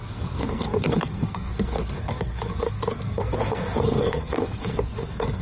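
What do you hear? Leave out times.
Irregular plastic clicks, taps and rustles as a pleated cabin air filter and its plastic cover are handled and slid into the filter housing.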